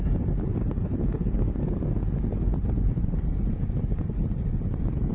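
Steady low rumble of a car driving along a road, heard from inside the cabin, with wind buffeting the microphone.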